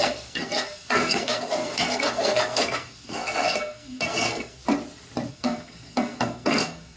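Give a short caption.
Metal spatula scraping and knocking against a metal cooking pot in irregular strokes while stirring a thick masala paste, with light sizzling of the masala frying in oil. The spice powders are being mixed into the frying onion-tomato base.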